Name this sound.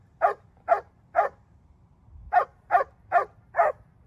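dog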